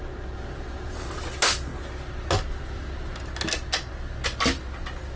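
A pull-out, flip-over counter extension panel and its cabinet hardware being handled: a loud sharp clack about one and a half seconds in, another knock a second later, then a run of lighter clicks and taps.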